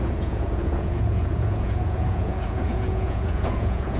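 Tokyo Monorail train running at speed, heard from inside the car: a steady low rumble with short faint whining tones and a couple of sharp clicks near the end.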